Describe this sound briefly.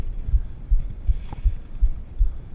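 Mountain bike rolling down a rocky dirt singletrack, picked up by a camera mounted on the rider.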